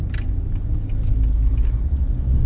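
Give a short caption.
Car driving along a road: a low, steady rumble of road and engine noise.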